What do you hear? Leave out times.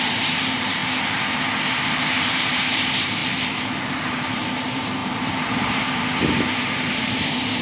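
John Deere S680 track combine running as it harvests soybeans: a steady engine drone with a constant low hum under a thick rushing hiss from the header and threshing.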